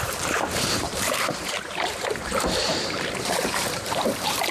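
A hooked bass thrashing and splashing at the water's surface as it is reeled to the boat: a quick, irregular run of splashes.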